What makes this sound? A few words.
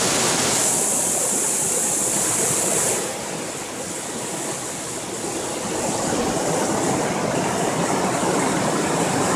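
river rapids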